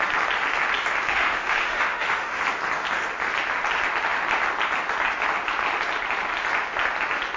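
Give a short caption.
An audience applauding.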